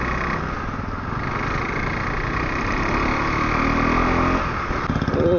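KTM RC 390's single-cylinder engine running as the bike is ridden slowly in traffic, its pitch rising as the rider accelerates from about two and a half to four and a half seconds in.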